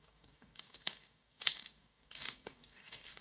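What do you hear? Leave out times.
Foil Pokémon booster pack wrapper crinkling in several short bursts as it is handled and opened.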